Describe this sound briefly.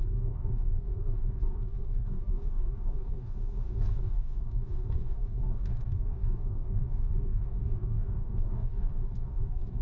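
Tyre and road noise inside the cabin of a Tesla electric car cruising at about 30 mph: a steady low rumble with no engine note.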